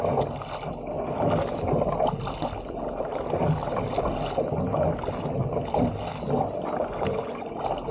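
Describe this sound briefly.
Sea water rushing and splashing along the hull of a Stealth 457 fishing ski as it is paddled downwind through open-sea chop, with the splash of the double-bladed paddle entering the water at each stroke.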